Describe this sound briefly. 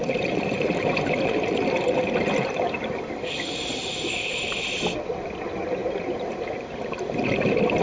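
Scuba diver breathing through a regulator underwater.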